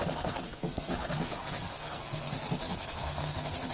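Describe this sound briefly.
Pencil rubbing and scratching on paper in quick, repeated back-and-forth strokes, over a steady hum.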